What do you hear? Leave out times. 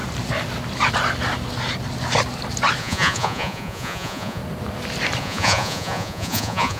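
A beagle and another dog play-wrestling on grass.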